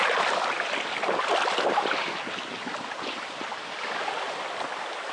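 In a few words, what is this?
water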